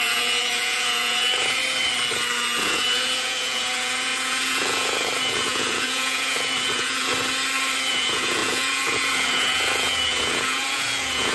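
Proctor Silex electric hand mixer running at a steady speed, its beaters whirring through thick cream cheese and sweetened condensed milk in a stainless steel bowl. Short knocks come now and then as the beaters touch the metal bowl.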